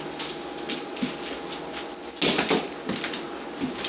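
Metal fork clicking and scraping against a dinner plate, with a sharp cluster of clicks about two and a half seconds in and a few lighter taps around it.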